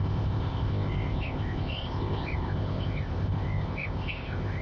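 Small birds chirping in short, high, curling notes scattered throughout, over a steady low hum.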